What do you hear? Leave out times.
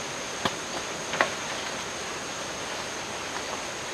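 Steady high-pitched insect chorus.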